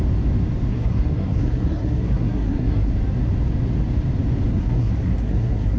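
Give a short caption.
Cabin noise of an Airbus A321-200 on landing: a steady low rumble of its IAE V2500 engines and airflow.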